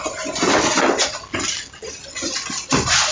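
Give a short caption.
Cut pieces of printed fabric being handled and lifted on a padded table: soft rustling with a few scattered light taps and knocks.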